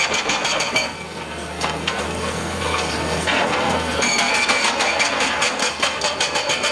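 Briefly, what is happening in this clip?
FINE 20 TOP hydraulic breaker on a Komatsu PC240LC excavator hammering rock with rapid, even blows.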